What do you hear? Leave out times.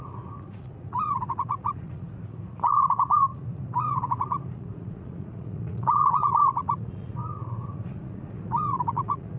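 Zebra dove (perkutut) cooing.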